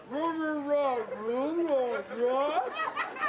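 A person's voice making a string of long, wavering wordless cries, each sliding up and down in pitch.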